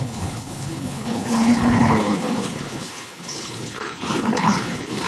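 African buffalo bellowing: low, drawn-out calls, the loudest about two seconds in, followed by jumbled animal noise.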